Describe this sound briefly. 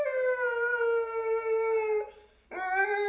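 Golden retriever howling with a toy bone held in its mouth. It gives three short howls.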